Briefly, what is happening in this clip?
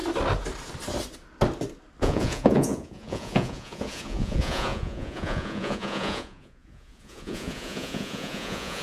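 A shipping box and packing material being handled: irregular knocks, bumps and scraping.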